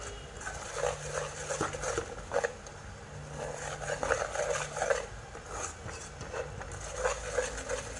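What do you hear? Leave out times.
Brown garlic sauce sizzling and bubbling in an aluminium pan as water is poured into it, with a metal ladle clinking and scraping against the pan again and again.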